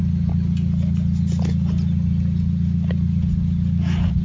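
A steady low machine hum, with faint scattered clicks and a brief rustling hiss about four seconds in.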